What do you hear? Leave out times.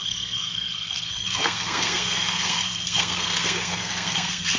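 Water sloshing and splashing in short bursts as hands and bamboo plunge baskets work the shallow water of a flooded grassy field.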